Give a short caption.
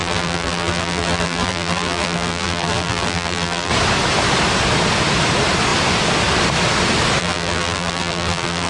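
River water pouring over a weir in a loud, steady rush.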